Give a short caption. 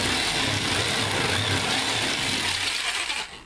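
Porter-Cable circular saw cutting through OSB, the motor's whine dipping and recovering under load.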